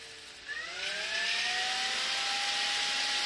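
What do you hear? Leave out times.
Derale Electra-Cool cooler's electric fan whining down in pitch as it spins down after being switched off.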